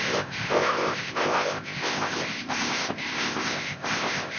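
Hanging cloth strips and brushes of an automatic car wash swishing and rubbing over the car's windshield, heard from inside the car, in repeated sweeps about two to three a second over a hiss of water spray.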